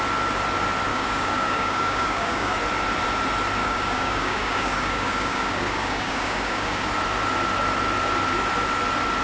QuaiB de la Gare, Grenoble, France - Sur le quai
En attendant le train qui a du retard, beaucoup de monde sur le quai.